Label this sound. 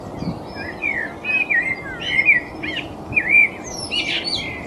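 songbird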